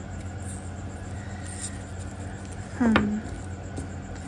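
Costume jewelry being handled, with a few faint small clicks of beads and metal over a steady low hum, and a brief murmured hum of the voice about three seconds in.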